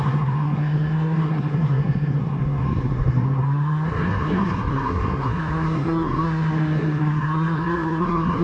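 Snowmobile engine running steadily at low trail speed, heard from the rider's seat. Its pitch wavers a little around the middle and rises slightly near the end.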